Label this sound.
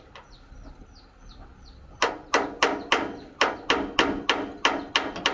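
metal tapping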